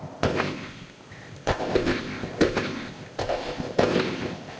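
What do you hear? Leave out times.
Street Fighter 63-shot firework cake firing.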